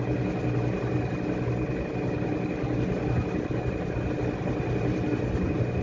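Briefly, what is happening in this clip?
Washing machine running with its drum turning the laundry: a steady motor hum with a thin high whine.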